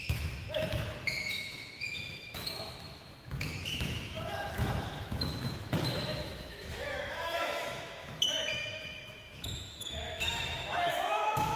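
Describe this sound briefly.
A basketball being dribbled on a hardwood gym floor, with repeated bounces, sneakers squeaking and players' voices calling during play.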